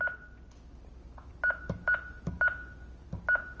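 Honeywell L5100 alarm panel beeping as its touchscreen is pressed: five short, high-pitched key-press beeps spaced irregularly over a few seconds while the zone settings are saved.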